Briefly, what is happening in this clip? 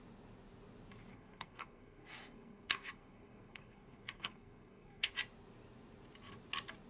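Small game pieces clicking as planks are lifted with the hiker figure and set down between the stumps of a plastic River Crossing puzzle board. About a dozen sharp, irregular clicks.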